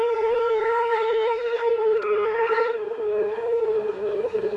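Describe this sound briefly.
Steam locomotive 24 009, a two-cylinder 2-6-0, chuffing as it hauls a goods train, and sounding its steam whistle.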